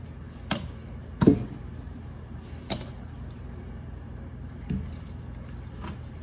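Raw chicken pieces set one by one into a cast-iron skillet: about six soft slaps and knocks of meat on the iron, the loudest a little under one and a half seconds in, over a steady low hum.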